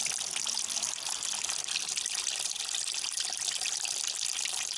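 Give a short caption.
Water poured from a hose into a cup with holes in its bottom, falling through in several thin streams that splash into a plastic tub of water.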